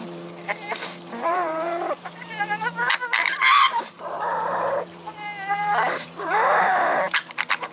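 Black pug making strange wavering, warbling cries that bend up and down in pitch, broken by several breathy, hiss-like huffs and a few sharp clicks.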